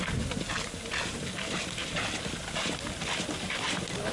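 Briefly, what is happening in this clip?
Engines of a military convoy, an armoured personnel carrier and trucks, running as they drive along a dirt road, growing slightly louder.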